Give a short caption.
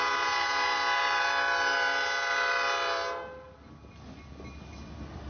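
Diesel freight locomotive air horn sounding the grade-crossing signal, long, long, short, long.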